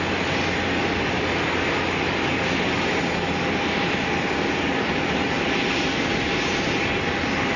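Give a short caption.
Boeing 767 jet airliner on the apron, its turbines running steadily with a constant high whine over a broad rushing noise.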